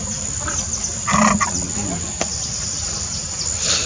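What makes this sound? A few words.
insects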